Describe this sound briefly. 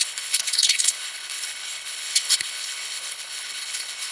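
Masking tape being pulled off the roll and wrapped onto a guitar neck.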